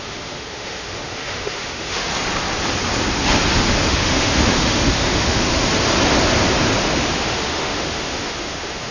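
Ocean surf breaking on a beach: a steady wash of noise that swells as a wave crashes, loudest from about three and a half to six and a half seconds in, then dies back down.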